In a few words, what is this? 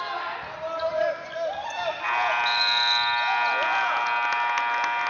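scoreboard horn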